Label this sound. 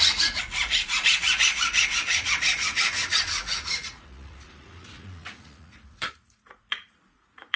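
hacksaw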